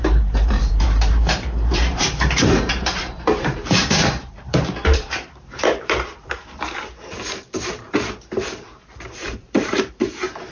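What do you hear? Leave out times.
A string of irregular light clicks and knocks, like hard objects being handled.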